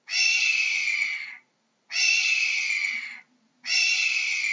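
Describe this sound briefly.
A hawk screaming.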